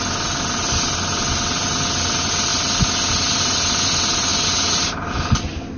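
Cheap no-name pistol-grip airbrush with a 0.3 mm needle, a clone of the Iwata Revolution TR, spraying: a steady hiss of air through the nozzle. The hiss stops for about a second near the end, with a few faint clicks in the pause, then starts again.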